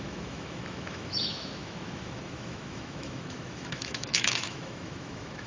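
Dutch rabbit pulling at and biting a hanging lettuce leaf: one crisp burst of leaf rustling and tearing about four seconds in, with a few light clicks around it. A steady low hum runs underneath.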